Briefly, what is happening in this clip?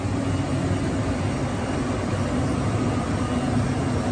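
WFL M35G Millturn CNC turning center powered up and idling: a steady low hum under an even fan-like hiss that does not change.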